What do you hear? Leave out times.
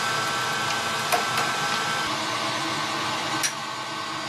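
Hot oil sizzling and bubbling in a wok as a vegetable kakiage fritter deep-fries.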